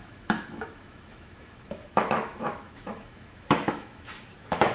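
Capuchin monkey knocking metal hand tools (a hammer against pliers, a screwdriver and the tabletop): about ten irregular sharp knocks and clinks, some with a short metallic ring.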